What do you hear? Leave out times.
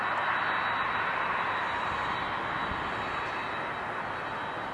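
Jet airliner engines: a broad, steady rush with a thin high whine on top, slowly fading as the aircraft moves away.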